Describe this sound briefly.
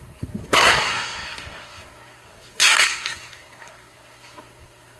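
Rifle shots at an outdoor firing range.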